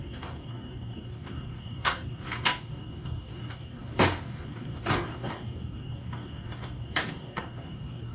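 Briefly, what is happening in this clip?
Handling noise: a handful of scattered knocks and clicks, about six over the stretch, over a steady low hum and a faint steady high whine.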